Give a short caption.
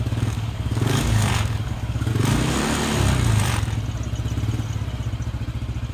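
Yamaha NMAX scooter's single-cylinder engine idling steadily.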